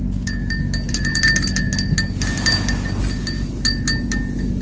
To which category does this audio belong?
Sound effects > Objects / House appliances